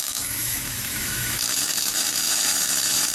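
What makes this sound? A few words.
electric arc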